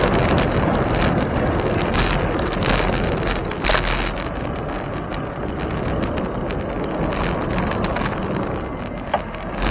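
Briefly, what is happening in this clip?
Wind buffeting the microphone of a camera riding on a moving bicycle, a steady rumbling rush, with about five sharp knocks spread through it.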